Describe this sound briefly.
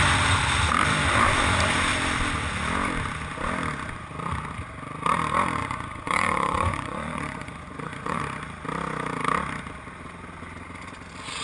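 Dirt bike engine revving up and easing off as it is ridden around a motocross track, heard from the rider's helmet.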